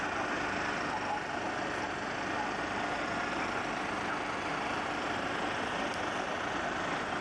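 A fire engine's diesel engine running steadily at a fire scene, with hoses coupled to the truck, as when it is driving its pump. It makes a dense, even noise that does not change.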